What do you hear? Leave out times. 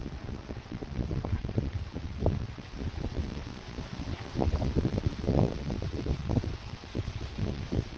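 Gusty wind buffeting the microphone, with rustling leaves; the rumble swells and drops in uneven surges.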